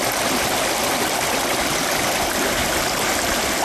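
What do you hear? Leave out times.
Shallow mountain stream running over stones and between boulders.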